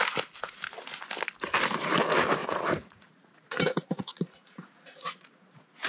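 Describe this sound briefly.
Rustling, crinkling and crunching in irregular bursts with short pauses in between.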